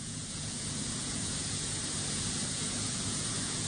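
Steady hiss with a faint low hum from the test recording's background noise, fading in over about the first second and then holding even.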